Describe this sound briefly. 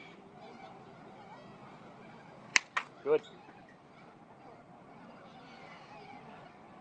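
Baseball bat meeting front-toss pitches.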